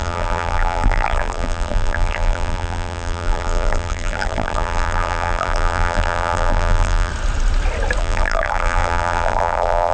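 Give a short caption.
Underwater sound picked up through a GoPro's waterproof housing: a deep muffled rumble with faint crackles.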